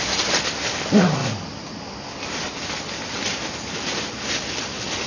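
Dry fallen leaves and twigs rustling and crackling as dogs move about in the undergrowth, with one short falling whine from a dog about a second in.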